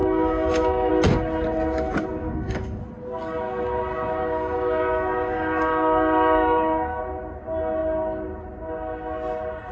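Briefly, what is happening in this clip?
A train's air horn sounding a chord of several tones in the long-long-short-long pattern sounded for a level crossing, the last blast fading away. A few sharp clicks come early in the first blast.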